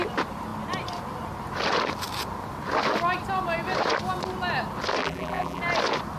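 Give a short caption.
Cricket-ground ambience from the field microphones: faint distant voices of players and spectators over a steady low hum.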